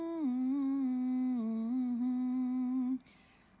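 A single voice humming a slow, drawn-out line of the psalm refrain's tune with closed lips, stepping down in pitch a few times over about three seconds, then a faint hiss near the end.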